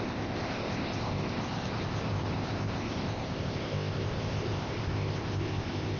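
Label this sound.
waterfall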